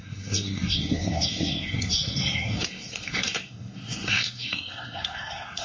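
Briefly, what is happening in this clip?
Birds calling in short repeated chirps, among them fowl, with a few sharp clicks.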